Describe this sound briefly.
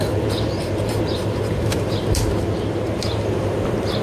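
Knives and scissors working on small fish on wooden cutting boards: scattered light scrapes, snips and clicks.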